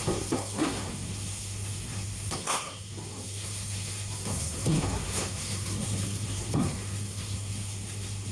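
A few sharp knocks and clatters of kitchenware, pots and utensils, the loudest about a third of the way in and two more in the second half, over a steady low hum and hiss while a pot heats on a gas burner.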